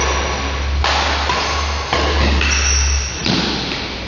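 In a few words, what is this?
badminton racket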